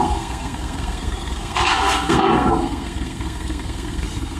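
Low steady hum of an idling combine harvester engine, with a loud metallic clatter of steel loading ramps being shifted about two seconds in.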